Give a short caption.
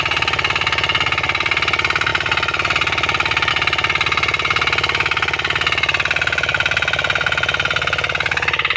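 6 hp diesel power weeder's single-cylinder engine running steadily with a fast, even firing beat as its rotary tines till the soil.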